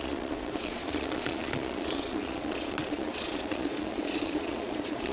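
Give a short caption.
Neva Masquerade (colourpoint Siberian) mother cat purring steadily while nursing her newborn kittens, with short soft rustling noises and a few faint clicks over the purr.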